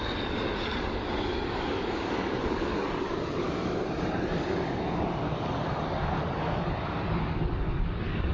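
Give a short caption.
McDonnell Douglas MD-80-series jet airliner on landing approach, its rear-mounted jet engines passing the microphone.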